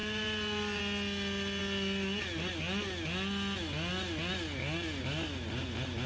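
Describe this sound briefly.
Two-stroke chainsaw cutting through a log, its pitch sagging and holding under load.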